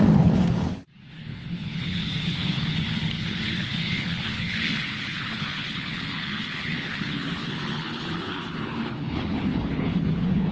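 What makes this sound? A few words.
motorcycle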